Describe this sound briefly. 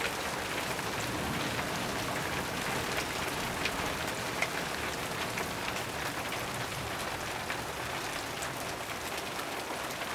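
Steady rain falling throughout.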